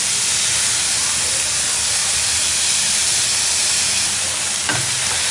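Broccoli, mushrooms and peas sizzling steadily in a hot grill pan, with a couple of faint clicks near the end.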